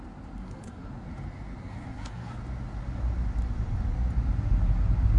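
Low rumble of a car heard from inside its cabin, growing steadily louder from about halfway through.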